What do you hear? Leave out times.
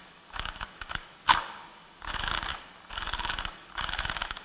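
Split-flap digit cards of a vintage Solari flip clock flipping over as the mechanism is worked by hand.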